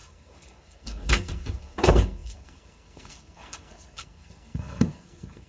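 Dull wooden knocks and thumps on a wooden shelf board: two in the first half and two more near the end, the last as a moss-covered stone is set down on the board.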